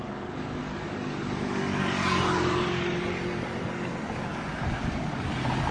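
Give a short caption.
Street traffic.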